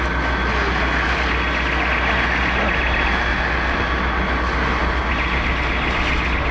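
Steady low rumble of a fire engine's engine driving its pump, with the hiss of hose jets spraying water onto the fire.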